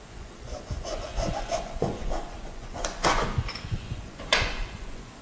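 Thin wooden strips being handled and pressed into place in a wooden wing-rib jig: irregular rubbing and scraping of wood on wood, with a few sharp clicks and taps in the middle.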